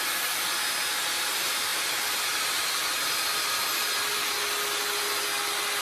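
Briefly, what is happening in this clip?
Electric plunge router starting up.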